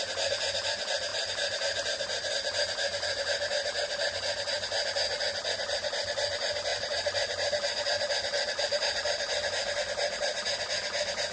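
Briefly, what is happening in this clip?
Jensen 20G model steam engine running steadily at speed, its exhaust beating rapidly through an Austin Demon chuff pot.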